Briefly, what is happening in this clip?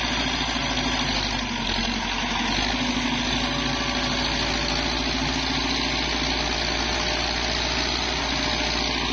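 Belarus tractor's diesel engine running steadily under load as it drags a disc harrow through dry soil, its pump freshly redone.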